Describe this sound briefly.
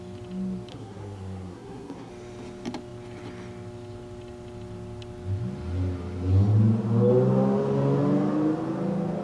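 Steady electrical hum with a couple of faint clicks as the controls of a CRT tester are set.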